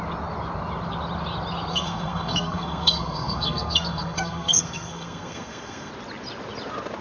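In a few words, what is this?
little grebe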